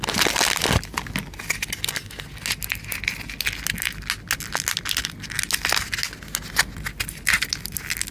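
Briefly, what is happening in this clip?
A small plastic blind-bag wrapper being cut with scissors and pulled apart by hand.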